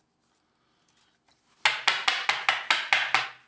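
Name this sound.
clattering objects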